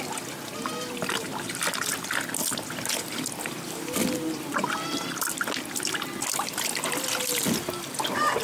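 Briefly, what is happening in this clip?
Water trickling and splashing as leafy vegetables are swished and washed by hand in a basin of water, with many small splashes and clicks.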